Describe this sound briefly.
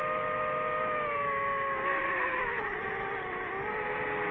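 Drone motors and propellers whining with several steady pitches over a rush of air.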